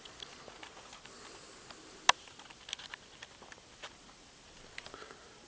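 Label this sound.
handling clicks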